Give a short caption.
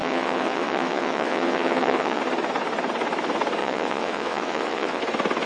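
Helicopter descending and coming in to land, its rotor running with a steady noise.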